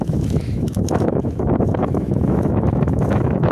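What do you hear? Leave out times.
Wind buffeting the microphone in swells, over the swish and crunch of footsteps wading through long dry grass.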